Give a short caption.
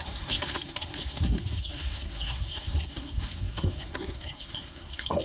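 Chicks and ducklings peeping in runs of short, high calls while they peck feed in a metal basin, with scattered sharp clicks and some low thuds.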